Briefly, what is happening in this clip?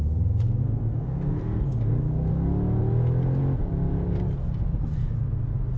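2021 Audi S3 sedan's 2.0-litre turbocharged four-cylinder engine, heard from inside the cabin while driving.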